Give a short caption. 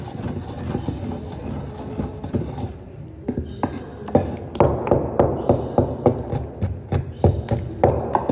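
Wooden pestle beating and churning thick blended bean paste in a wooden mortar to whip akara batter.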